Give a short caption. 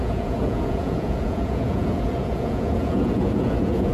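Metro train running between stations: a steady rumble of wheels on rail under the whine of the traction motors.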